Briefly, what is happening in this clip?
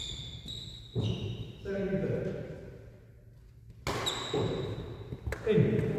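Badminton rackets striking a shuttlecock in a doubles rally.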